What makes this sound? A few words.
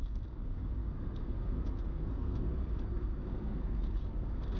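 car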